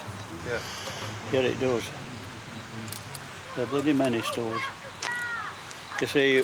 Walking Holme Pigeons
An old boy letting off homeing pigeons from a basket at the back of his car.